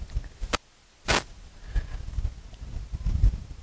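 Wind buffeting a clip-on lapel microphone, an uneven low rumble. Just under a second in there is a click, the sound cuts out completely for about half a second, and a sharp burst follows.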